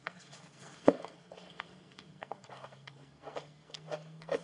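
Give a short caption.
A glue stick rubbing across a printed book page, with paper handling.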